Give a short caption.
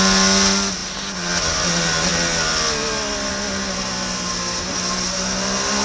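Onboard sound of an IndyCar's Honda twin-turbo V6 at racing speed, the revs climbing and falling with each gear change.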